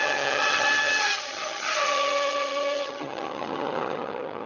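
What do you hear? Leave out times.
The 1995 Ferrari 412 T2 Formula 1 car's 3.0-litre V12 engine screaming at high revs on track.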